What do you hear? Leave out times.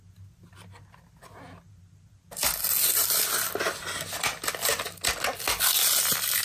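Clear plastic blister packaging crackling and crinkling as it is pried open and handled.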